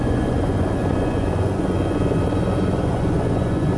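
Helicopter rotor and turbine noise heard inside the cabin as it lifts off: a loud, steady rumble with a thin, steady high whine over it.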